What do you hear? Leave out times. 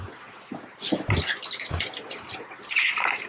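Handling noises close to the microphone: scattered clicks, knocks and rustles.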